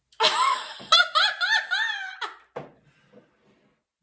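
A woman laughing: a sudden loud outburst, then a quick run of high-pitched 'ha' pulses lasting about two seconds, trailing off with a couple of short clicks.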